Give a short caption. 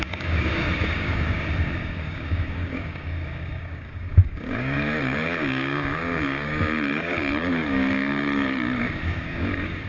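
Suzuki 450 motocross bike's four-stroke single-cylinder engine heard on board, its pitch rising and falling again and again as the rider opens the throttle, shifts and rolls off around the track.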